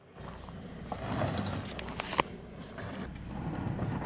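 Hand pallet jack under a heavy load, its wheels rolling and crunching over gravel, with scattered clicks and knocks over a low steady rumble.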